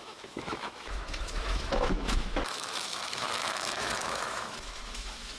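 A steel two-wheeled cart on solid, non-inflatable tyres rolling along loaded with gravel, its body and load rattling and clattering. There are a few sharper knocks about one and a half seconds in, then a denser rattle.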